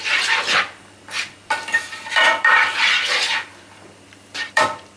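A nylon spoon scraping and knocking against a metal roasting tray while stirring a liquid pan sauce, in several strokes, then a few short knocks near the end.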